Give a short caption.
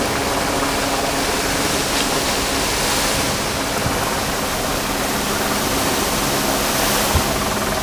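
Large plaza fountain's vertical water jets spraying up and splashing back into the basin.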